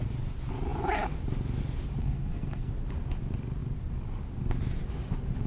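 Domestic ginger tabby cat purring steadily while being stroked, a contented purr, with one short meow about half a second in.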